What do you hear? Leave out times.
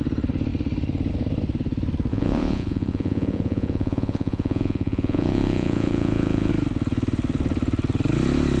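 Husqvarna 450 single-cylinder four-stroke dirt bike engine under way, its note rising and falling repeatedly as the throttle is opened and closed, with wind noise over it.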